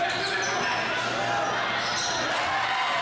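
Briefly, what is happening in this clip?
Basketball game in a gym: a ball being dribbled and brief high-pitched squeaks of sneakers on the hardwood as players run the floor, over the hum of voices in the crowd.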